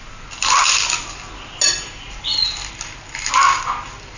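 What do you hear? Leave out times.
Close-up eating sounds.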